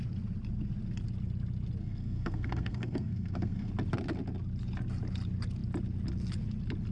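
Boat engine running steadily with a low, even drone, with scattered clicks and knocks from handling the catch and tackle on the deck.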